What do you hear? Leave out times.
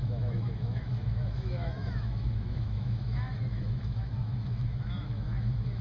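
Steady low rumble of an idling car engine, with faint voices talking over it.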